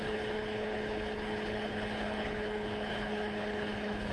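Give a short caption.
Yamaha R1's inline-four engine running at a steady cruising speed.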